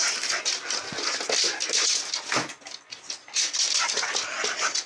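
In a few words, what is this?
dog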